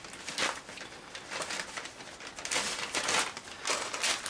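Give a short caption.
Silica gel desiccant beads pouring out of a plastic bag into a small metal mint tin.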